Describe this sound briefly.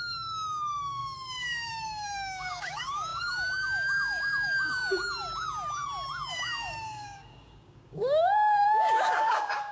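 Police-style siren sound played from a phone: a wail that rises and slowly falls.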